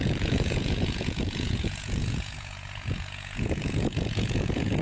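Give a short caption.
Deutz-Fahr tractor's diesel engine running steadily while it pulls an implement across a field.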